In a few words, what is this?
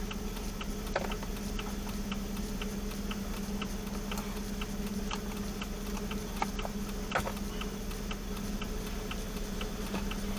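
turn signal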